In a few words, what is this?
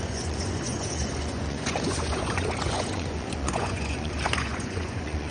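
wind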